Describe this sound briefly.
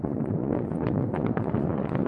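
Wind rushing on the microphone of a camera on a moving bicycle, a loud steady buffeting with many small knocks and rattles from the ride over the path surface.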